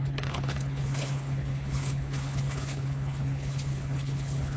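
A sheet of bubble wrap rustling and crinkling as it is handled, with faint crackles mostly in the first couple of seconds, over a steady low hum.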